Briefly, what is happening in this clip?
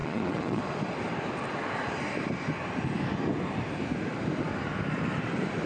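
Airliner engines running, a steady noise with no clear whine.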